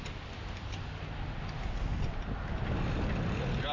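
Wind buffeting a helmet camera's microphone, with tyre rumble from a mountain bike rolling on pavement; the noise cuts in suddenly, with a couple of light clicks within the first second.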